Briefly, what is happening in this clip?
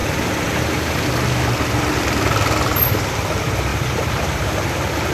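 Shallow stream rushing and splashing over rocks and a small weir: a steady rush of water, with a low hum that comes and goes underneath.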